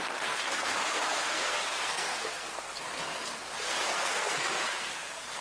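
Sea waves washing onto a shore, a steady surf hiss that swells twice, once near the start and again about two-thirds of the way through.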